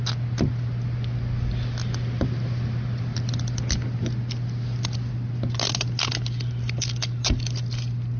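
Plastic wrapper being picked at and peeled off a plastic Mini Brands capsule ball: scattered sharp clicks and a burst of crinkling crackles about five and a half to six and a half seconds in. A steady low hum sits underneath.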